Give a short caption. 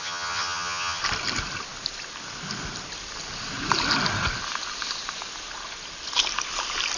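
Kayak paddling: water splashing and trickling off the paddle blades with each stroke, louder in a few spells.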